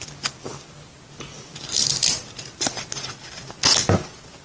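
Scissors cutting into packaging: a few short, sharp snipping and tearing sounds, the loudest about four seconds in.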